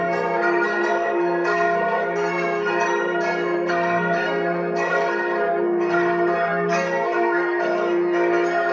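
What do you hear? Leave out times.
Full peal of four swinging church bells, tuned f', as', b' and des'', ringing together in a dense, unbroken run of overlapping strikes.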